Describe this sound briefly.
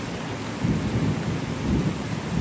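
Heavy rain pouring onto a paved car park and parked cars, a steady hiss.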